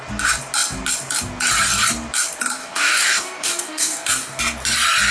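Wooden spoon stirring a soy-sauce and rock-sugar sauce in a metal pan, scraping the pan's bottom in repeated strokes about two to three a second, with a longer scrape near the end. The sauce is being stirred as it comes to the boil so that the rock sugar dissolves.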